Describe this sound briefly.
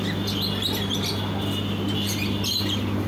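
Many small caged birds chirping busily, their short calls overlapping continuously, over a steady low hum.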